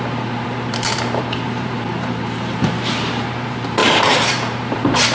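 Hand tools being handled at a truck door hinge: a few light clicks, then a louder metallic clatter about four seconds in, over a steady low hum.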